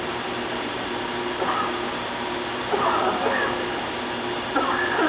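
Gun drill machine running with its coolant flowing: a steady mechanical hum and hiss. Twice a brief louder sound rises over it, about two and a half and four and a half seconds in.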